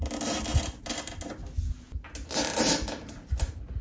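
Nylon cable ties being fitted and pulled through their locks around a wire harness, with hands rubbing the wires against a sheet-metal frame, in several short scratchy bursts with pauses between.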